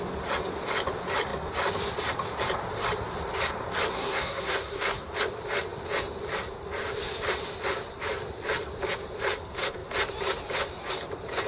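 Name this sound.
bicycle hub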